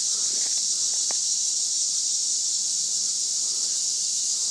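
Steady high-pitched chorus of insects in woodland, with one faint short click about a second in.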